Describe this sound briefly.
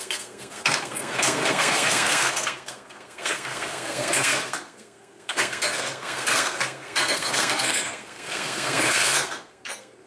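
Garage door being pulled shut.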